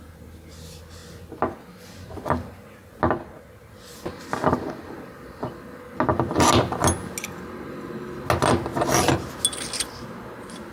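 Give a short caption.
Small flat steel vise parts handled and set down on a wooden workbench, giving scattered clicks, knocks and light scrapes.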